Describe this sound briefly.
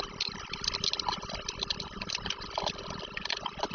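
Irregular light clicks and taps of a small screwdriver working the screws and handling the back housing of a Bang & Olufsen Beoplay A2 Bluetooth speaker being disassembled.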